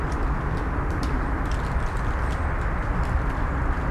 Piramida, Maribor, Slovenia - frozen drops
frozen drops on their way through tree crowns when leaves were bright orange, accompanied with highway traffic 100 meters below